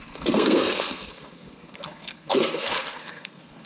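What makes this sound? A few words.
fish splashing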